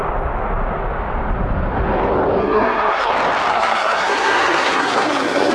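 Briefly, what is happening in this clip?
RAF Eurofighter Typhoon FGR4 fighters, each with twin Eurojet EJ200 turbofan engines, taking off at full power.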